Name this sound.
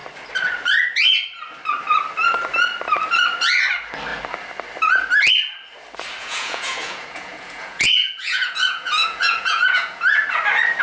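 cockatiel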